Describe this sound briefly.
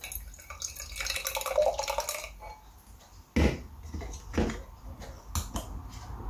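Beer pouring from an aluminium can into a glass, splashing and glugging unevenly because the can's tab was not fully opened.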